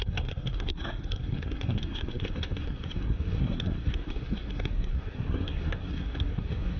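Steady wind buffeting the microphone of a camera on a moving bicycle, with scattered light clicks and rattles from the bike, one sharper click about half a second in.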